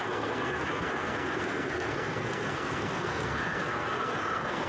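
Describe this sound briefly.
Model trains running past on a layout, with a steady rolling rumble and rattle of wheels on the track.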